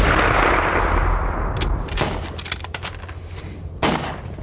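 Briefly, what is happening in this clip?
Gunfire.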